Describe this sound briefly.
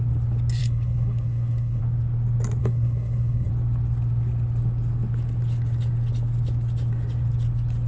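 A screwdriver working a small screw in the steel die head of a manual pipe threader, giving occasional sharp metal clicks and small ticks.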